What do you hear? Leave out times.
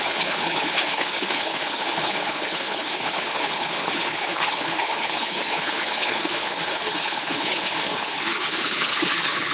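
A steady jet of clean water from a pump-fed hose splashing down into a tank of standing water, refilling a fish tank after a water change.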